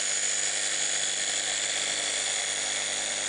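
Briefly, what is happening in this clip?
Festool ISC 240 cordless insulation saw, its brushless 18 V motor running steadily with a high whine as the reciprocating serrated blade cuts down through mineral wool insulation.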